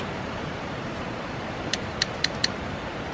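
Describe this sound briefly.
Bialetti aluminium moka pot brewing on a portable gas burner: a steady hiss with a scattered handful of small ticks and pops as the coffee starts welling up out of the spout.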